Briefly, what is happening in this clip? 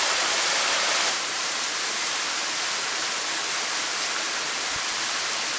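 Rushing water of a small waterfall and stream splashing over rocks, a steady hiss.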